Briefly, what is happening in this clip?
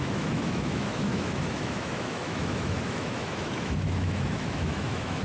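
Heavy rain pouring onto a paved car park and parked cars, a steady hiss.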